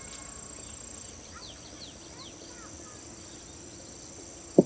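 Insects chirring steadily on a high note, with a few short bird chirps in the first half. A single sharp thump near the end is the loudest sound.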